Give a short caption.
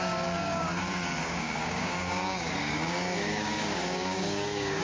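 Engines and propellers of several giant-scale RC aerobatic planes, their pitch repeatedly rising and falling as they throttle up and down through 3D manoeuvres, more than one engine sounding at once.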